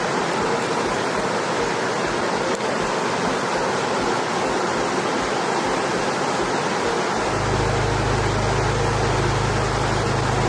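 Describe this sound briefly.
Steady rush of a river running over rapids.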